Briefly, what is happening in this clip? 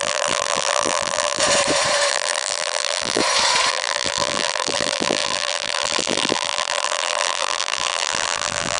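Gas-fired live-steam garden-railway locomotive running.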